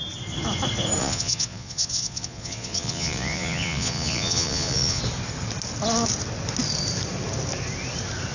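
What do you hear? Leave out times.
Birds chirping over and over in short rising chirps against a steady outdoor background hum.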